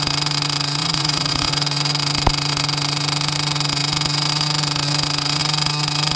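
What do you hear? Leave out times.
The motor of a Staufenbiel F1 RC racing catamaran starts with a few short bursts.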